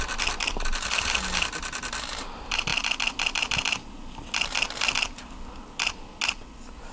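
Camera shutters firing in rapid bursts: a long run of quick clicks, then several shorter runs with brief pauses between.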